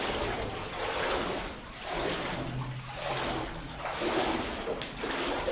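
Water swishing and sloshing around a person's legs as they wade through deep water, surging with each stride about once a second.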